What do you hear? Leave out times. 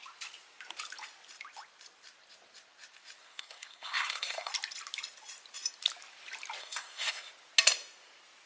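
Light splashing and dripping of stream water as something is rinsed in a shallow rock pool, with runs of short quick knife scrapes.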